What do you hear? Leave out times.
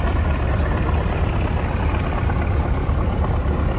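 Houseboat engine running steadily with a low drone, heard from on board while cruising.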